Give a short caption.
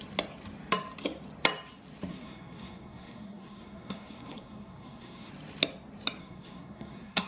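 Coleslaw being tossed in its dressing in a glass bowl: a metal utensil stirring through the shredded cabbage and carrot, with irregular sharp clinks against the glass, some in quick clusters.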